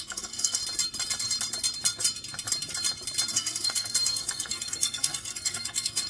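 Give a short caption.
Steam valve on a Saladmaster pot lid ticking fast and steadily as steam escapes: the rice water is at the boil.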